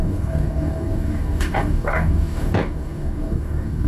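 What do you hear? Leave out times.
Small hillside monorail car running along its single rail, heard from on board.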